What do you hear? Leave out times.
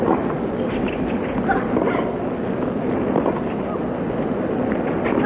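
A tennis rally on a hard court.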